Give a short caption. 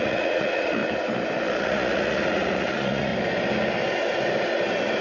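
Electric mixer running steadily at speed, beating butter and icing sugar into buttercream, with a faint high motor whine over a steady whirr.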